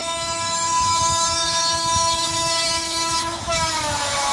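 Vande Bharat Express sounding one long, steady horn blast as it runs through at speed. About three and a half seconds in the horn drops in pitch as the train passes, and the rush of the train going by rises.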